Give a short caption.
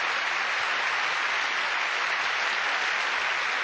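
A large live audience applauding, a steady, unbroken clapping that keeps on.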